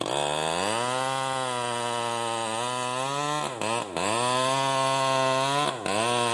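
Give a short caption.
New West 588 two-stroke chainsaw, run without a muffler, cutting into the trunk of an old teak tree. At full throttle the engine pitch rises and sags as the chain bogs and recovers in the hardwood.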